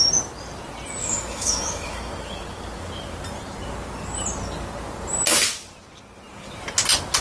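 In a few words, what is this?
air rifle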